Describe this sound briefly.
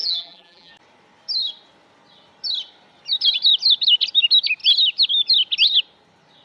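Kecial kuning (Lombok yellow white-eye, a Zosterops) calling.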